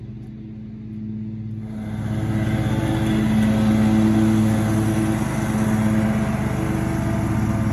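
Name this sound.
lawn mower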